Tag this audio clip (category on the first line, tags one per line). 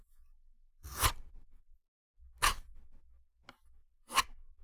Sound effects > Objects / House appliances
arcitecture
chalk
draft
drafting
draw
drawing
line
marker
pencil
scrape
scraping
write
writing